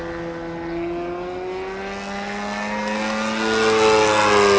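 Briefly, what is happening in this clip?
Radio-controlled model propeller airplane making three passes overhead, its motor note growing louder as it approaches and sliding down in pitch as it goes by.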